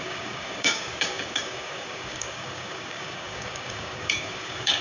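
Fork and spoon clinking against a plate while eating: three quick clinks about a second in, a faint one, then two more near the end.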